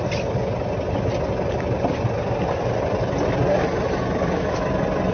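Motor launch's engine idling steadily.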